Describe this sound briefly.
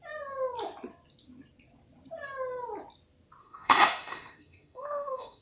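A domestic cat meowing: two drawn-out calls falling in pitch.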